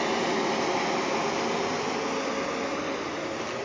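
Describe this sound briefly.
Electric engine-cooling fan of a hybrid double-decker bus whirring at one steady pitch that does not follow the engine revs.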